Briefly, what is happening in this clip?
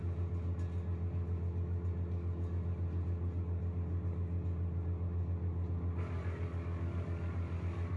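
Wood chipper's engine running steadily with a fast, even throb.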